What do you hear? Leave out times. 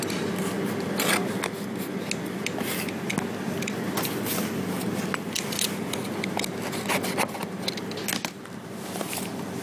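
Small cardboard parts box being cut open and its paper packaging handled: a run of sharp clicks, crackles and rustles, over a steady low hum.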